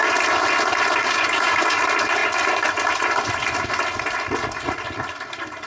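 Audience applauding, fading out gradually.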